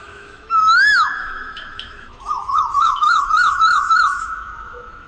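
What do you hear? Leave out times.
Asian koel calling.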